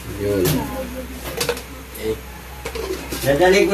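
A bird cooing briefly about half a second in, over a steady low hum. A person's voice starts near the end.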